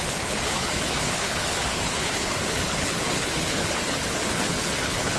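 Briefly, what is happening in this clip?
Rushing water of a rain-swollen mountain stream pouring in cascades over granite boulders: a steady, loud rush.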